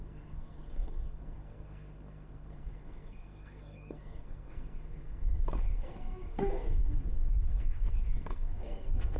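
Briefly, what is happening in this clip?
Tennis ball struck with rackets in a rally.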